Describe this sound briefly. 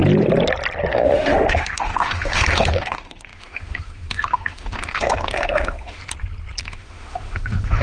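Swimming splashes, with water sloshing and gurgling close against a camera held at the waterline, in irregular bursts over a low steady rumble.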